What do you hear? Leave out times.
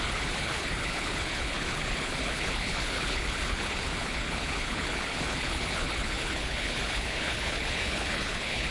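Water released from a dam's flood outlets rushing in a heavy, steady noise.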